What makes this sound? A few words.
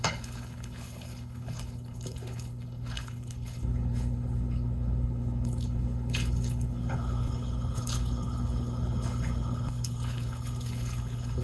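kitchen appliance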